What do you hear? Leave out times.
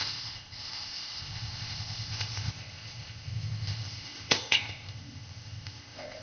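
Fried rice and chicken Manchurian sizzling and crackling on a hot sizzler plate lined with cabbage leaves.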